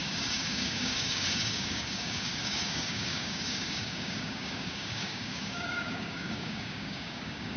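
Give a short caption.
IC Barbakan intercity passenger train pulling away from the platform, its coaches rolling off with a steady rumble and a dense clatter of wheels over the rails, slowly fading as it leaves.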